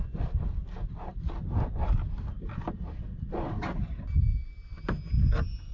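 A blunt knife sawing back and forth through food on a wooden cutting board: a quick run of scraping strokes, about three a second. In the second half come a few low knocks and a faint steady whine.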